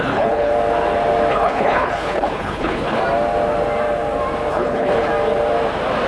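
Model railway diesel locomotive horn sound, a chord of several steady tones blown twice, each blast about two seconds long, over the chatter of a crowded hall.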